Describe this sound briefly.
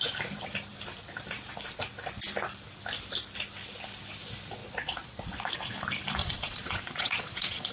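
Sweet pua batter deep-frying in hot oil: a faint, steady sizzling crackle with scattered small pops.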